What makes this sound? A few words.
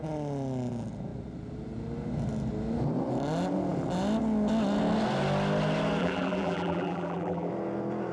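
race car engine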